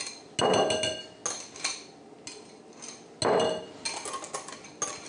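Metal wire whisk knocking and scraping against glass bowls while cream and Schmand are scraped from one bowl into another. There are about eight sharp clinks, each ringing briefly, with the two loudest about half a second and three and a half seconds in.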